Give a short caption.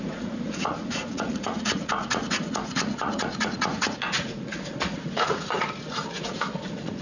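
Food-preparation and cooking sounds: many sharp clicks and knocks of utensils and cookware being handled, over a steady low background.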